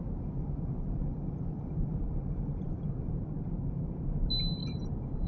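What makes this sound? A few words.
cooktop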